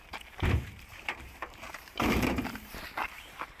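Knocks and thumps on an old Peugeot car's metal bodywork as its doors are pushed shut and the body is handled: one dull thump about half a second in, a longer knock with a rattle just after two seconds, and small clicks between.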